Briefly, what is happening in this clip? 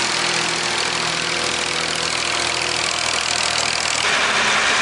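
Tractor engines running steadily under load while pulling ploughs. The engine note changes abruptly a few times as the sound switches from one tractor to another.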